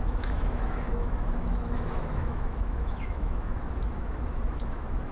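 A bird calling four times, each a short high note that drops quickly in pitch, a second or two apart. In between come a few faint sharp clicks from the plastic phone-holder clamp being handled and fitted on the handlebar.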